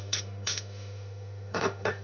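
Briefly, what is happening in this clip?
Metal spoon clinking and tapping against a glass bowl while pressing crumbled cake down into a base. The loudest clink.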